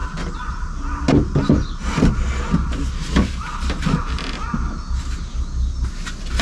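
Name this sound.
orbital sander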